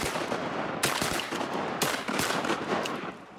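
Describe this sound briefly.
A volley of shotgun fire from several hunters.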